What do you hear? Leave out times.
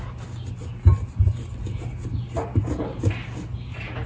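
Hand screwdriver backing out the long screws from the pulse-section cover of a jet ski carburetor, with scattered small metallic clicks and scrapes of tool and parts over a steady low hum.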